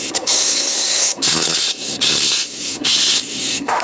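Cordless electric ratchet whirring in about five short runs, spinning out the bolts of a Nissan S15's stock clutch pressure plate.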